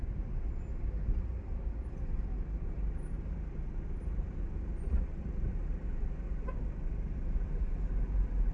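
Steady low rumble of a car's engine and road noise heard from inside the car's cabin while it moves slowly through dense city traffic.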